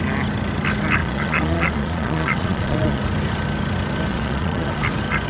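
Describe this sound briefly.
Ducks (mallards and domestic ducks) quacking in short, scattered calls.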